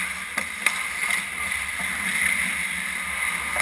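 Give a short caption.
Ice hockey play in an arena: a steady scrape and hiss of skates on the ice, broken by occasional sharp knocks of sticks and puck.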